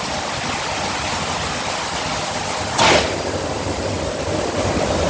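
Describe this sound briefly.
Steady rumble and hum of a ship under way.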